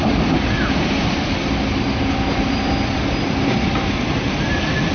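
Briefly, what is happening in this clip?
Trenitalia ETR 104 'Pop' electric multiple unit running away along the track, a steady rumble with a faint low motor hum.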